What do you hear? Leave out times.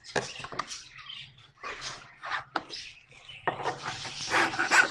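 Hand file rasping along the cut edge of an aluminium composite cladding panel to deburr it, in short irregular strokes.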